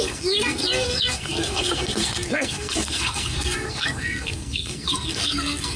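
Chickens calling: a busy run of short, high chirps that fall in pitch, with some lower calls among them.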